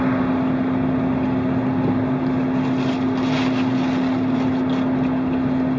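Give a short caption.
A car running while parked, heard from inside the cabin as a steady hum with one constant low tone and a faint high whine.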